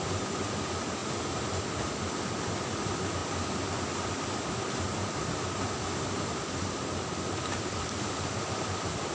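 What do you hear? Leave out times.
Steady rush of stream water pouring over rocks into a pool, an even hiss that holds the same level throughout.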